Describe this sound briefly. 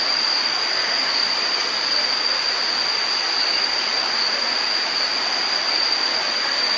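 Steady rushing of flowing water, an even hiss with a constant high-pitched tone over it.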